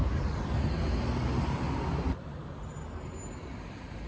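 Street traffic noise from passing cars, loud for about two seconds, then cutting abruptly to quieter traffic sound.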